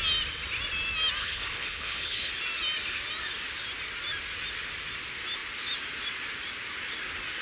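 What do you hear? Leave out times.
Dense chorus of many seabirds calling over one another at a cliff breeding colony, the calls short and overlapping.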